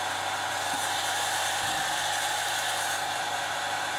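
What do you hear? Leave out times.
Electric motor of a car lift running steadily as the car is raised.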